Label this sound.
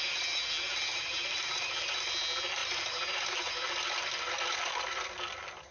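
saw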